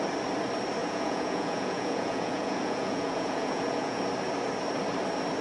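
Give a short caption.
Home-movie film projector running: a steady, unbroken whir of motor, fan and film transport that does not change.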